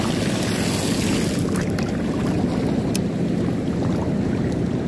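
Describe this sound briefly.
Steady low rumble of wind and sea water under a faint steady hum.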